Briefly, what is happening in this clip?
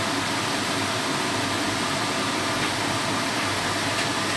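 A steady whirring hum with an even hiss over it, unchanging throughout: a fan or small motor running in the kitchen.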